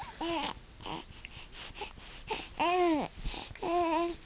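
Young baby cooing: a few short vocal sounds, one rising and falling about three seconds in, and another held for about half a second just after four seconds.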